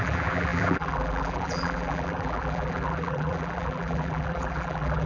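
Outdoor park ambience: a steady hiss with a low hum under it and a few faint, short bird chirps. A sharp click about a second in.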